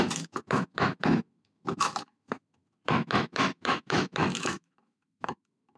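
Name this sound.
chisel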